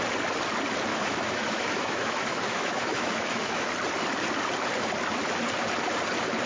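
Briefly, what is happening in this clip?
Stream flowing steadily, an even rush and trickle of running water.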